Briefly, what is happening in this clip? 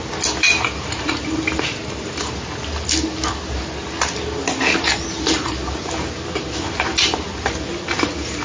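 Close-up eating sounds: chewing of ravioli in cream sauce, with scattered sharp clinks of a metal fork against a glass baking dish.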